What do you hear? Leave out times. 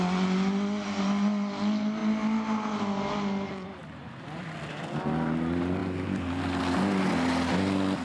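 Rally car engines at full throttle, among them a Lada saloon, with tyre squeal. The revs swing sharply up and down.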